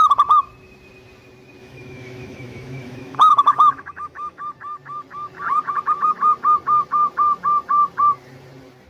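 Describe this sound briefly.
Zebra dove (perkutut) cooing: repeated phrases of quick staccato coo notes, each phrase usually opening with a louder note, with short pauses between phrases.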